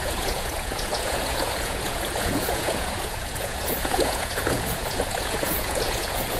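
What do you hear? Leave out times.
Small waves lapping faintly and steadily on a sandy lake shore.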